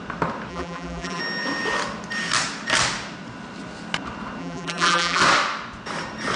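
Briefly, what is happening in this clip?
Plastic headlight bezel on a Suzuki DRZ400 being handled and pressed into place: a series of sharp clicks and knocks with short scraping, rubbing noises between them.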